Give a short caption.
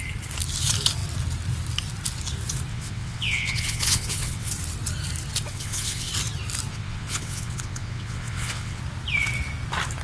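Outdoor animal calls: about nine high calls, each sliding down and ending on a short held note, scattered among short crackles and clicks like dry leaves being disturbed, over a steady low rumble.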